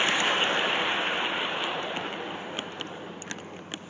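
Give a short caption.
G scale garden-railway train running along its track.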